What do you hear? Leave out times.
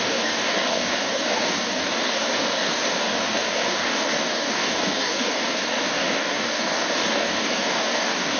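Shallow rocky stream rushing over boulders in small rapids.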